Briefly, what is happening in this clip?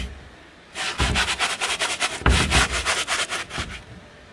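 Coarse sanding pad rubbed back and forth over a chalk-painted cupboard in quick, scratchy strokes, distressing the paint for an aged, worn look.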